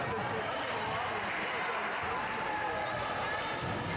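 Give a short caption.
A basketball bouncing on a hardwood gym floor under steady, overlapping chatter and shouts from players and spectators, echoing in a large gym.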